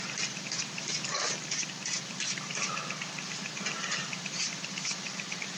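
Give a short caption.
Paintbrush being worked over a lobster buoy.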